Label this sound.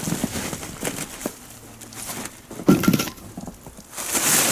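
tarp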